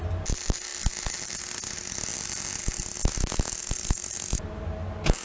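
MIG welder arc crackling and hissing as a corner joint is welded on a steel axle truss. It starts about half a second in, cuts off after about four seconds, then strikes again shortly before the end.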